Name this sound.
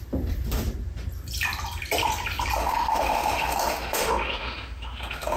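pouring liquid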